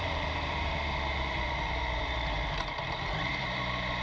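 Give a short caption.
Yamaha Tracer 900's 847 cc three-cylinder engine running under way.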